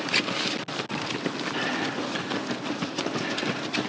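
Footfalls of a pack of distance runners on a park path, a continuous patter of many feet.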